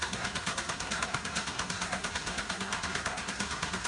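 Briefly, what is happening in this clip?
Case steam traction engine running.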